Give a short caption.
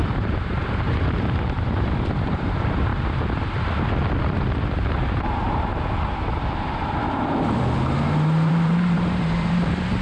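Road and wind noise from a third-generation GM F-body car on the move, picked up by a camera down at the front suspension.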